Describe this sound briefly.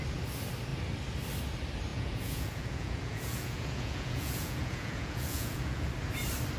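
Wind rumbling on a phone microphone.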